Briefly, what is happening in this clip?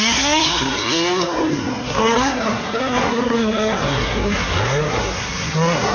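Car engine revving hard again and again while its tyres spin and squeal.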